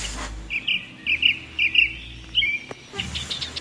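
A bird chirping: a quick run of short, high chirps, mostly in pairs, through the middle, then a few fainter ones near the end.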